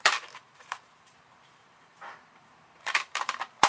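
Plastic PS3 game case being handled: a few sharp clicks and taps, a soft slide about two seconds in, then a quick run of clicks and taps near the end as the case is laid flat on a concrete floor.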